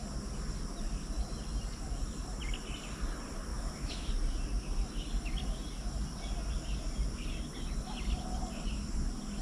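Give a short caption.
Outdoor ambience of wild birds chirping with many short calls, over a steady high insect drone and a constant low rumble.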